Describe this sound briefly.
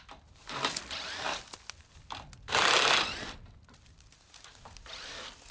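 Corrugated metal roofing panels being worked loose and pulled off a wooden chicken run: several short scraping, rattling bursts.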